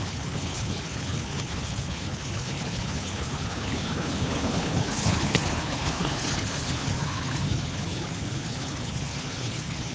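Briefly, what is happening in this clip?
Heavy rain falling steadily, a constant hiss of rain on stones, leaves and puddles.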